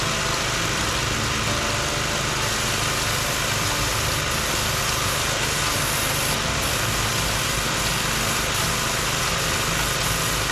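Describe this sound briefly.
Small gasoline engine on a line-striping paint machine running steadily at idle.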